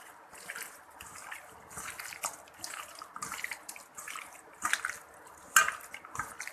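Hands squishing raw chicken pieces through a wet yogurt-and-cornflour marinade in a steel bowl: irregular soft squelches and smacks, with a few sharper knocks, the loudest a little after the middle.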